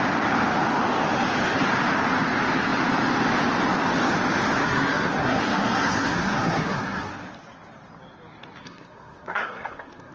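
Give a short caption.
Steady road traffic.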